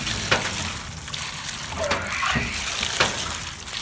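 A stream of water pouring and splashing onto a basketful of plastic toy cars and trucks, with irregular sharp spatters as it hits the toys.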